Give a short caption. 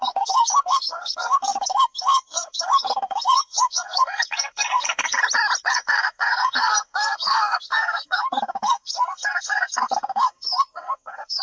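White-breasted waterhen chicks calling for their parent.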